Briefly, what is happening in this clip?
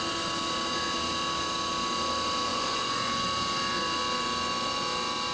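CNC milling machine face-milling a steel plate under flood coolant, giving a steady high-pitched whine of several held tones over a hiss of cutting and coolant spray.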